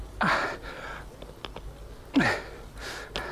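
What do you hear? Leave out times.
A cyclist breathing hard while pedalling uphill.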